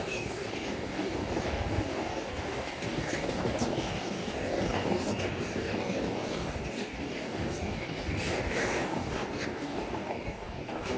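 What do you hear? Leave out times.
Freight train passing at speed: a long rake of wagons rumbling and clattering along the rails, its wheels clicking over the rail joints.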